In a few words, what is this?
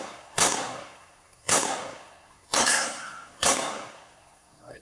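pistol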